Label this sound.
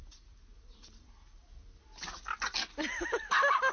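dog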